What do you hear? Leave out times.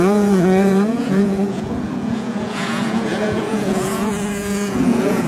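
65cc two-stroke motocross bikes racing, engines running high and buzzy.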